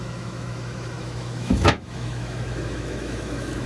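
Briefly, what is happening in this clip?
Steady low hum of a running machine or engine.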